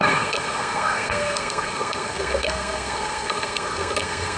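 Fireworks going off: one sharp bang just after the start, then several fainter cracks and pops spread over the next few seconds, with people talking faintly underneath.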